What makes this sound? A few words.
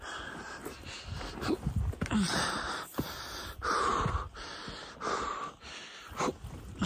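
breathing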